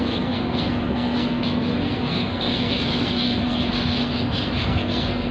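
A flock of birds calling, with many short, high chirps and squawks overlapping throughout and a louder cluster of calls around the middle. A steady low hum runs underneath.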